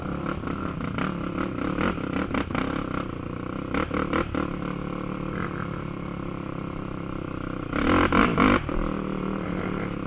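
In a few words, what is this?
ATV engine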